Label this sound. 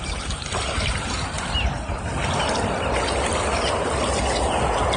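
water splashing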